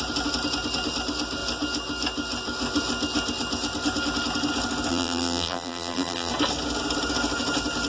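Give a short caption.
A GARCAD 3D printer running a print at 400 mm/s and 16 m/s² acceleration: its stepper motors buzz in a fast, unbroken chatter as the print head darts back and forth, with several steady high tones over it. The rhythm changes a few times as the moves change.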